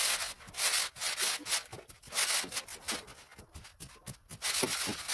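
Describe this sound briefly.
A screed straightedge dragged back and forth across semi-dry sand-cement floor screed to level it: a series of gritty scraping strokes.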